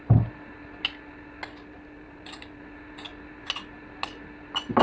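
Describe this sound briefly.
Metal spoon clinking and scraping against a small ceramic ramekin of marinade, with a few soft knocks as a whole rabbit carcass is turned over on a wooden cutting board. The sounds are faint and scattered.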